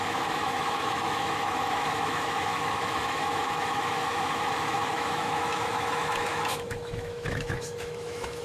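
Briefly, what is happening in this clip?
Logik L612WM13 washing machine on an eco wash, its drum motor running with a steady whine as the drum turns.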